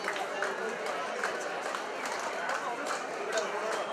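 A crowd of many people talking at once: a steady babble of overlapping voices, with scattered short, sharp sounds throughout.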